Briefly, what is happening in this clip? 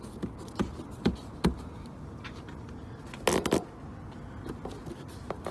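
Plastic air-cowl grill of a 2007 Ford Fiesta being pressed down by hand along the base of the windshield, giving scattered light clicks and taps.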